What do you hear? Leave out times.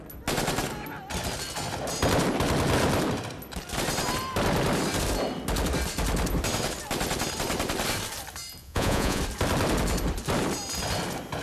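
Automatic gunfire from a shootout.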